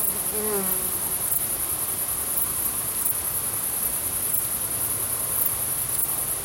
wooden pier, boats, waves - summer lawn
stafsäter recordings.
recorded july, 2008.
sweden